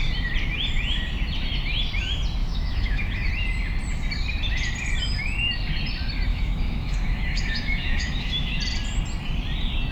05:15 Berlin, Königsheide, Teich - pond ambience